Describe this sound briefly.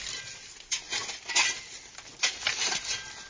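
Irregular clinks, knocks and scrapes of stones, gravel and household things being picked up and moved about in a rubble-strewn rock shelter.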